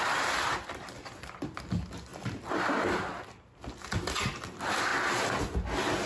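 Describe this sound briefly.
Cardboard laptop box and its moulded pulp packaging tray being handled: irregular scrapes, rustles and knocks as the box is opened and the tray slid out onto the desk.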